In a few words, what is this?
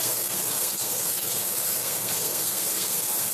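running water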